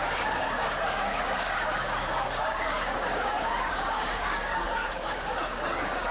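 Muffled laughter over a steady hiss of background noise.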